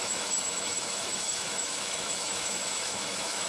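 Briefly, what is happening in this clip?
AgustaWestland AW139 helicopter running on the helideck with rotors turning: a steady turbine whine with a high, constant tone over a hiss, unchanging throughout.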